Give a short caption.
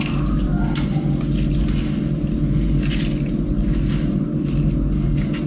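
A lime being squeezed by hand over a food processor bowl: faint squishes and drips of juice with scattered small clicks, over a steady low hum.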